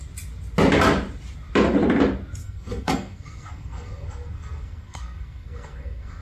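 Adhesive tape pulled off the roll in three quick rips, then faint rustles and small clicks as it is pressed over the holes in the mould.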